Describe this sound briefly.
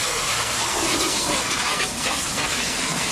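Pressure-washer water jet spraying and splashing against a car's body: a steady hiss.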